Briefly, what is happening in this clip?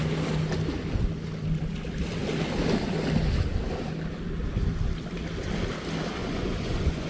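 Small waves washing onto a rocky, pebbly shore, with wind buffeting the microphone.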